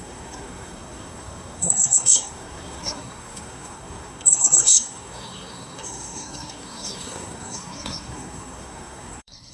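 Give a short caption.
Small songbirds chirping and calling in short high-pitched notes, scattered through several spliced outdoor recordings.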